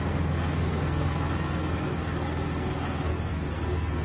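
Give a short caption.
Auto rickshaw engine running with a steady low drone, heard from inside the passenger cabin while riding along.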